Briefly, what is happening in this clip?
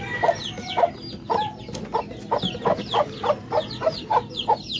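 Chickens clucking.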